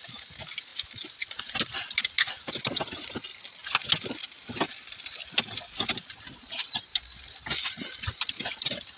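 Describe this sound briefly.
Metal barbecue tongs clicking and tapping irregularly against a wire grill grate and the vegetables on it as they are turned over charcoal.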